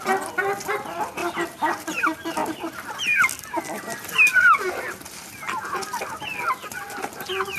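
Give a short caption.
A flock of chickens clucking and calling while they feed.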